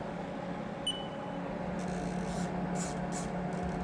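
Steady low electrical hum of a Haas TM-1P CNC mill standing by while its spindle is hand-jogged slowly into position. About a second in there is a short high beep with a click, and near the end some faint rustling.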